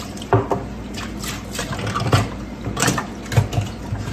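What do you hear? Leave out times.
Kitchen handling sounds at a stovetop: a bowl, a wooden cutting board and utensils knocking and scraping in irregular clatters, some of them sharp, over a steady low hum.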